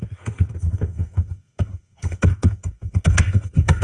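Typing on a computer keyboard: a quick run of key clicks that pauses briefly a little before the middle, then comes faster and louder.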